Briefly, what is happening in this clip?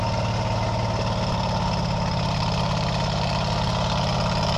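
Engine of a wheeled work machine running steadily as it drives.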